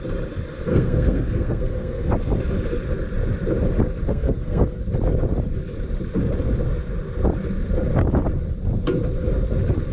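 Wind buffeting the microphone over choppy water slapping and splashing against a small boat's hull, with occasional sharper slaps.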